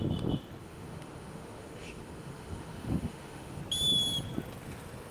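A sports whistle blown in one loud, short blast about three and a half seconds in, the signal that starts a children's bicycle race. A fainter short toot comes just after the start.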